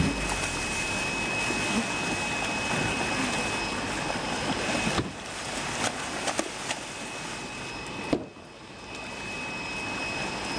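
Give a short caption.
Large fish, Asian redtail catfish among them, thrashing and splashing in shallow water as a seine net is drawn tight around them, a continuous churning splash.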